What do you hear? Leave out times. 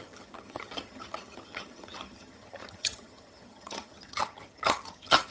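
Close-miked chewing of a mouthful of spicy stir-fried octopus and thick starch noodles.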